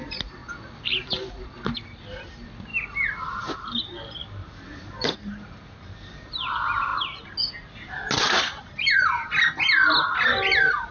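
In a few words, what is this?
slingshot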